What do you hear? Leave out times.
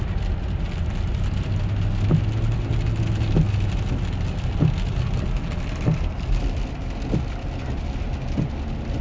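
Steady low rumble of road and engine noise inside the cabin of a 2007 Lexus LX 470 driving on a wet highway in rain, its Michelin Defender tyres on wet pavement. Rain and windshield wipers on the glass add a faint hiss.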